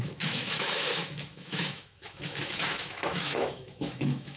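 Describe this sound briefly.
Plastic wrap crinkling and cardboard and metal rail parts being handled and set down while a garage door opener kit is unpacked. The noise comes in irregular rustles with a few sharp knocks.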